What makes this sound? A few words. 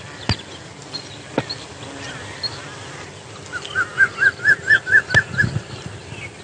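bird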